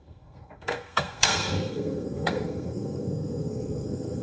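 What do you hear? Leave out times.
Portable gas stove being lit.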